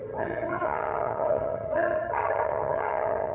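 A dog barking, a string of about four high-pitched barks about half a second in and near the end.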